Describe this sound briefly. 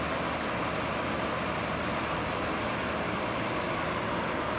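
Steady background noise with a low hum, unchanging throughout.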